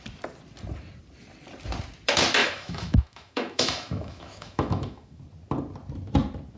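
Handling sounds of a vacuum cleaner's power cord being pulled loose and carried to a wall outlet: scattered rustles and light thunks, the loudest a sharp thunk about three seconds in.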